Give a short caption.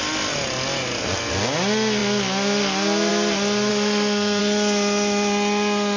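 Stihl two-stroke chainsaw running at high revs, its pitch dropping and climbing back up several times as the throttle is let off and opened again.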